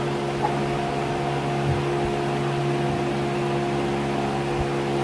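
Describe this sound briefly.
Steady hum of a mains-powered appliance running in the room, even and unchanging, with a few faint soft bumps.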